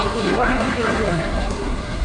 schulgebäude und schueler mittags, gang zur bushaltestelle
project: :resonanzen - neanderland soundmap nrw: social ambiences/ listen to the people - in & outdoor nearfield recordings
schulzentrum, gerresheimer landstrasse, 19 April 2008, 10:44